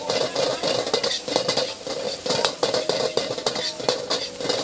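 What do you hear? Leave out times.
Metal spatula clattering and scraping rapidly against a wok as fried rice is stir-fried, over a steady sizzle.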